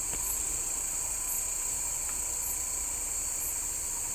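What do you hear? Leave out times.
A steady high-pitched insect buzz.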